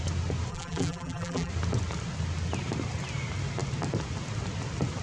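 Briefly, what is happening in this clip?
Heavy rain falling on tree foliage: a steady hiss with many sharp drop ticks.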